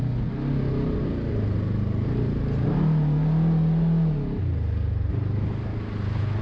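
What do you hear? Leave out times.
Off-road side-by-side buggy engine heard from inside its cab, revving up and falling back again and again as it drives over rough sandy ground.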